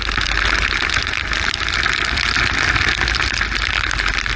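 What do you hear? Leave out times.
Onboard sound of a kart engine running on a wet track, its pitch rising faintly several times as it accelerates, under a dense steady crackle of rain and wind hitting the camera.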